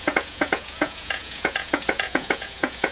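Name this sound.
frying oil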